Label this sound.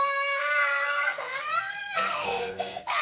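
child crying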